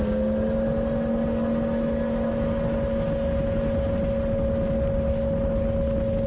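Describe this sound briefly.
Open-cockpit gyroplane's engine throttled up for takeoff.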